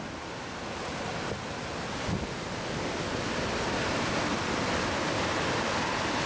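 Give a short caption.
Hurricane-force wind and driving rain, a dense, unbroken rush, with the gusts buffeting the microphone.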